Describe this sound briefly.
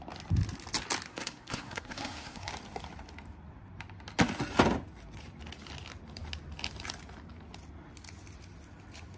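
Clear plastic parts bags crinkling and rustling as they are handled and unpacked. It comes in bursts.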